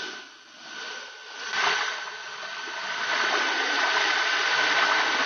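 Outdoor ambience of a stream's running water: a steady hiss that swells twice and then holds even, with a thin steady high tone through it. It cuts off suddenly near the end.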